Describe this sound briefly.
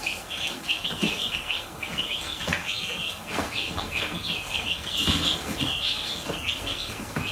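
A group of chicks peeping continuously, many short high peeps overlapping without a break, with scattered light knocks among them.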